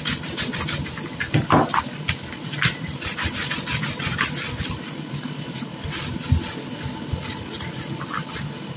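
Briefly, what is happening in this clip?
Wooden rolling pin rolling out soft dough on a table.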